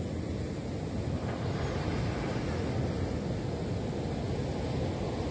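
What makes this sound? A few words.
ocean waves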